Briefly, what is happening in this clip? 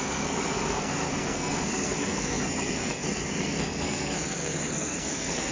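Diesel tractor engine running steadily under way, heard from the driver's seat, with a combine harvester working close alongside.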